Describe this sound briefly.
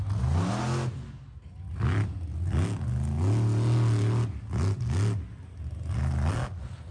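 Monster truck engine revving hard in repeated bursts, its pitch climbing and falling with each stab of the throttle.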